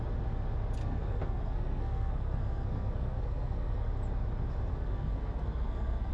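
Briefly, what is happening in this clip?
Semi truck's diesel engine and road noise heard from inside the cab while driving, a steady low rumble that dips briefly several times as the gears are shifted.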